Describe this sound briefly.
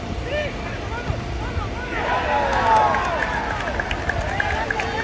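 Footballers' shouts and calls carrying across a stadium with no crowd noise.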